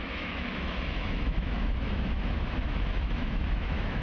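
Tohoku Shinkansen bullet train approaching and passing at high speed: a loud rushing of air and wheel noise with a deep rumble, which builds up and then holds steady.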